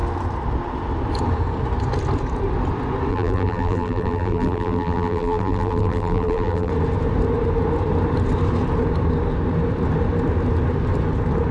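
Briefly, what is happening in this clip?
Electric bike's motor whining at a steady pitch while riding, over a low wind-and-tyre rumble on the microphone.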